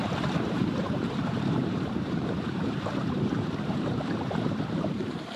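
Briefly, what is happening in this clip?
Shallow stream running and trickling over stones, a steady rush of water. It changes abruptly.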